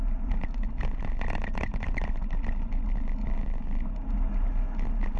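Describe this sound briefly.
Wind buffeting the microphone of a camera carried on a mountain bike speeding downhill, a loud steady rumble, with the bike rattling and knocking over a rough trail.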